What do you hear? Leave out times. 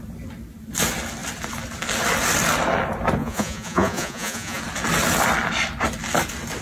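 A soapy sponge squeezed and swished in a sink of foamy water: irregular wet squelching and sloshing.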